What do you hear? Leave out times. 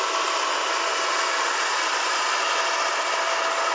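Turbine engine of a large radio-controlled Boeing Vertol CH-46 scale model helicopter whining steadily, with the noise of its two tandem rotors.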